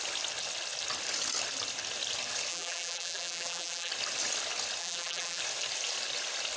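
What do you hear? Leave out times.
A masala of browned onion, yoghurt, spices and lemon juice sizzling steadily in ghee in an aluminium karahi as it fries down, with a few light clicks and scrapes from a metal slotted spoon stirring it.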